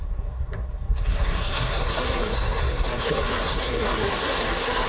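Electric drill running steadily as its bit bores out a wiring hole in an aluminum beam, starting about a second in with a steady whine.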